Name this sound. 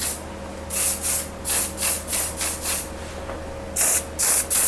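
hairspray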